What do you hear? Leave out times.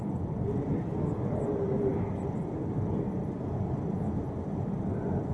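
Steady low rumble of a long escalator running down a deep underground station shaft.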